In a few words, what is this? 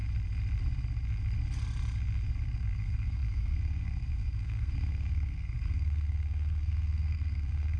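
go-kart engine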